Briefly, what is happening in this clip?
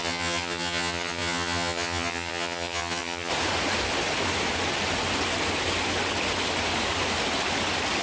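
Shallow rocky creek flowing over stones, a steady, unbroken rush of running water.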